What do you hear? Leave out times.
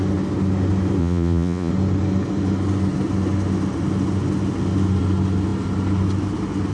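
Kubota DC60 combine harvester running steadily while cutting ripe rice. Its Kubota V2403 four-cylinder diesel gives a low, even drone with a pulsing low hum, over the clatter of the harvesting works.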